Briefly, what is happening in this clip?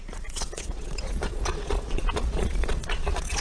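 Close-miked chewing and biting of sauce-coated chicken: a dense run of short mouth clicks that grows louder.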